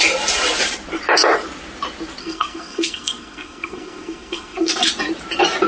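Cutlery knocking against bowls and dishes, with one sharp knock about a second in, among wet eating and slurping noises.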